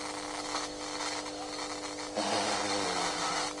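A steady electrical hum made of several held tones, carried in a radio broadcast's sound during a pause in the talk; a faint murmuring voice joins it about two and a half seconds in.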